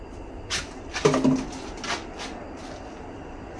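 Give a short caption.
Footsteps and handling noise in a small, bare room: scattered quiet clicks, scuffs and knocks.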